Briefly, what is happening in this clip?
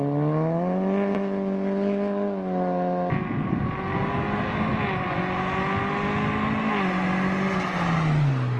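Nissan Juke's turbocharged 1.6-litre MR16DDT four-cylinder, breathing through an Injen short ram intake, pulling hard under acceleration.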